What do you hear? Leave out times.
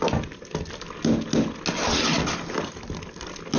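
Metal spoon clinking and knocking against an aluminium cooking pot while stirring boiling tomato sauce, in quick runs of several strikes, with the sauce bubbling underneath.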